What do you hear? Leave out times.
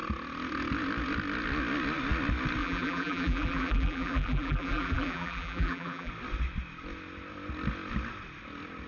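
Suzuki RM-Z450 four-stroke single-cylinder motocross engine heard from the rider's helmet camera, revving up and dropping back repeatedly as the throttle is opened and shut over a rough track. Frequent low thuds from wind and bumps on the camera.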